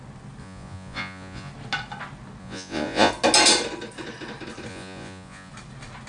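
Kitchen utensils and dishes clattering: a few separate knocks, then a louder rattling burst about two and a half to three and a half seconds in, over a low steady hum.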